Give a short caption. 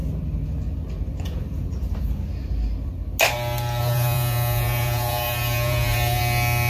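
A few small clicks.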